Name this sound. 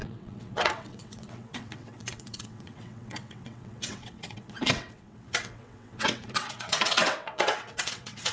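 hand tools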